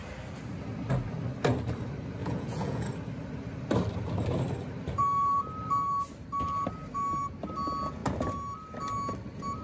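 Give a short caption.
Rear-loader garbage truck running at the kerb.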